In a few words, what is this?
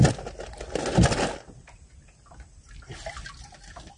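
water splash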